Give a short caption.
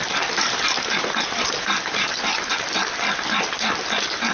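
A man doing fire breath: rapid, forceful panting breaths through the open mouth in a quick, even rhythm, over the steady hiss of falling rain.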